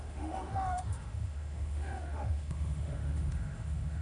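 A toddler's short vocal sounds, gliding and falling in pitch, in the first second and again about two seconds in, over a steady low rumble.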